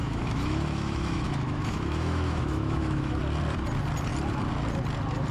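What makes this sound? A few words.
engine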